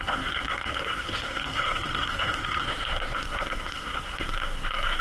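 Outdoor ambience of a football match: a steady hiss with scattered sharp clicks and knocks, the loudest about four and a half seconds in.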